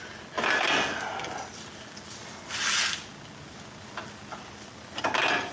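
Steel hand tools clanking against each other and the hub: a clattering knock about half a second in, a short scraping swish about two and a half seconds in, then more clanks ending in a sharp metallic click near the end.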